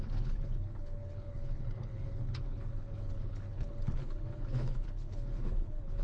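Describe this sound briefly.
Ponsse Scorpion King harvester running, heard from inside the cab: a steady engine drone with a steady higher whine over it. Frequent sharp knocks and cracks come as the H7 harvester head grips, feeds and delimbs a felled tree stem.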